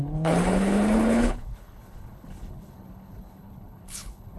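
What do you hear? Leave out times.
Smart #3 Brabus dual-motor electric drivetrain in a launch-control start, heard from inside the cabin.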